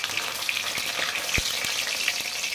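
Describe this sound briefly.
Chicken strips deep-frying in hot oil in a karahi, sizzling and crackling with scattered sharp pops.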